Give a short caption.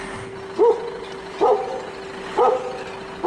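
A dog barking repeatedly in short groups of one to three barks, over a steady hum.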